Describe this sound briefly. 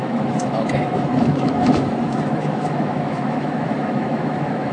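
Steady hum of a car heard from inside the cabin, a low engine and road drone with a few faint clicks.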